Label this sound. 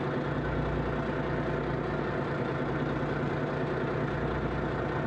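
boat engine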